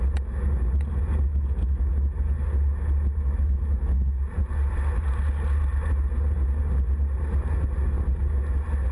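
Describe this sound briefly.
Loud, steady wind buffeting on a handlebar-mounted camera's microphone as a road bike rolls along, a heavy low rumble with road and tyre noise mixed in.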